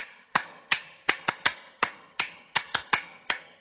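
A series of sharp clicks or taps, about fifteen in four seconds, irregularly spaced, each dying away quickly.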